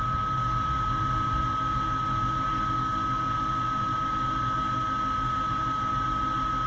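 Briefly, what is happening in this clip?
DMG CTX gamma 3000 TC turn-mill machining center running.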